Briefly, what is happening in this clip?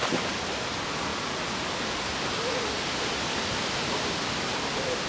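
Steady outdoor hiss.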